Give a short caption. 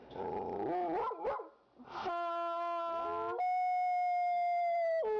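A trumpet playing long held notes while a puppy howls along, the dog's wavering, gliding howls and yips coming between and over the steady notes.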